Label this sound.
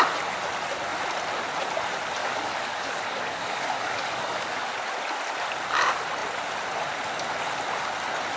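nature ambience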